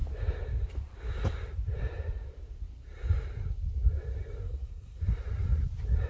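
A man breathing hard and evenly, about one and a half breaths a second: out of breath from climbing. Low wind rumble on the microphone underneath.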